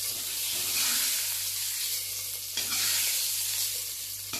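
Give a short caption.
Hot coconut-oil tempering of fried coconut, mustard seeds, dried red chillies and curry leaves sizzling steadily as it goes into the curry, with a few light knocks of the steel ladle.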